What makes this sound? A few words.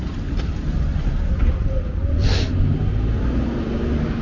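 vehicle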